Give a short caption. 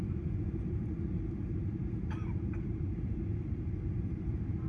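Steady low roar of a Boeing 737-800's CFM56 engines and rushing airflow, heard inside the cabin as the jet descends on approach with its flaps extended.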